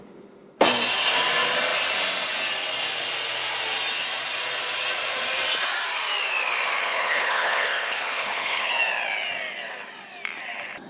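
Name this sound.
circular saw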